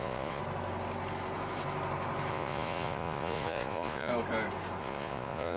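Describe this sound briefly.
A vehicle's engine running steadily while it drives, with people's voices calling out over it several times.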